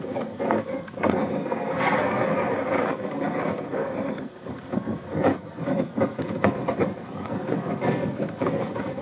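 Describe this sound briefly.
Strong wind buffeting the camera microphone in gusts, a loud rushing noise with the sound blown out and distorted.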